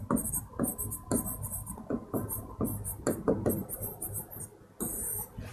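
Stylus tapping and scratching on an interactive display screen while handwriting a couple of words: a series of faint short strokes, with one sharper tap near the end.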